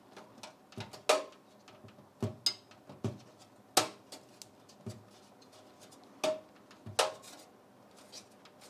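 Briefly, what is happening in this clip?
Thin sheet-metal I/O shield being pressed and snapped into the rear opening of a steel PC case.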